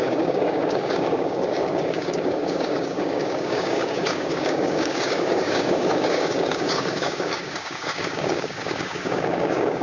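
Wind blowing across the microphone, a steady rushing noise that eases a little near the end.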